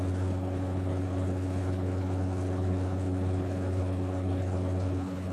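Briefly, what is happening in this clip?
Walter M4003 face milling cutter (63 mm, five Tiger-tec Gold inserts) face milling St 52-3 steel at 1,112 rpm with a 5 mm depth of cut.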